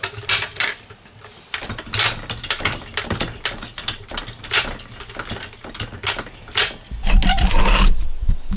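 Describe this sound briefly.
Steel hydraulic floor jack being rolled and worked under a car: irregular metallic clicks and clanks from the jack and its handle.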